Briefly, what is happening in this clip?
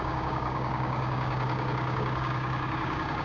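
Sawmill's diesel engine running steadily.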